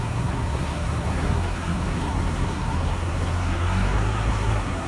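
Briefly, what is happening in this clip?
JCB 3DX backhoe loader's diesel engine running hard as it works, its note rising and falling with the load, with a whine that glides up and down in pitch.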